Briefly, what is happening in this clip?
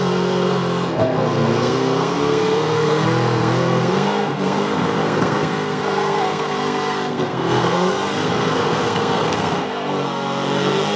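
Gasoline engine of a 1996 Ford pickup running hard at high revs while dragging a weight-transfer pulling sled, its pitch dipping and climbing several times as the revs change.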